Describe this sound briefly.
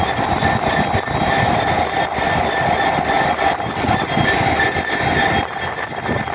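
GBRf Class 66 diesel locomotive 66764 idling, its EMD two-stroke V12 diesel running steadily with a steady high whine over the rumble.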